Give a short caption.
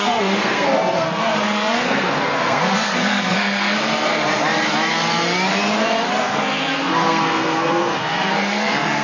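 Several radio-controlled model racing cars lapping a track together, their small high-revving motors whining up and down in pitch as they accelerate and slow through the corners, many of them overlapping at once.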